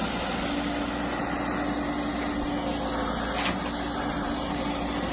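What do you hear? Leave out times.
Caterpillar E120B hydraulic excavator's diesel engine running steadily under working load as it digs and loads earth and rock into a dump truck, with scattered knocks and clatter of rock.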